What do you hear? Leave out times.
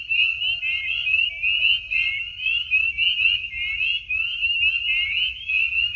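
A dense chorus of spring peepers, many high peeps overlapping without a break, the spring breeding chorus of a vernal pool.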